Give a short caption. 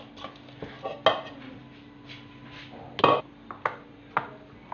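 Kitchenware being handled on a marble countertop: a plastic mixing bowl with dough and utensils moved and set down, giving a few scattered knocks and clatters.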